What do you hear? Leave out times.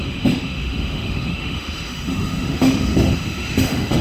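Thameslink Class 700 electric multiple unit running on the track, with a steady low rumble and frequent clicking of wheels over rail joints.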